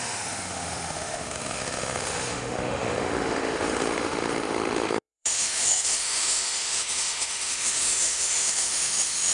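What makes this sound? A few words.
chainsaw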